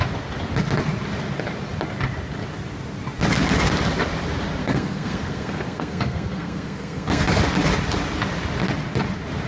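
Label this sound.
fireworks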